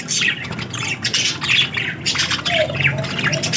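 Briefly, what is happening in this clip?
A flock of budgerigars chattering, with a dense, unbroken stream of short chirps and squawks.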